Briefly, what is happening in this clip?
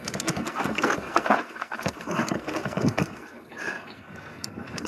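Mountain bike descending a dirt bike-park trail: the bike rattles and clatters over bumps and the tyres run on loose dirt and gravel.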